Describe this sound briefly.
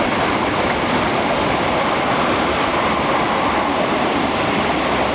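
Freight train coming round a curve, growing gradually louder.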